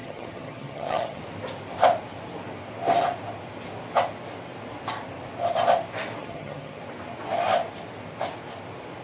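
Short scraping, rasping strokes, about one a second, from hand work on a concrete floor.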